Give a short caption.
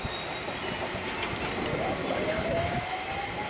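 Yellow electric multiple-unit train pulling away and running off down the line.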